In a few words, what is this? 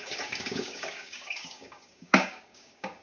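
pouring water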